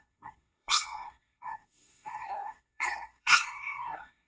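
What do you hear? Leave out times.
Three-week-old Samoyed puppies giving short, high-pitched cries, many falling in pitch. They come in clusters.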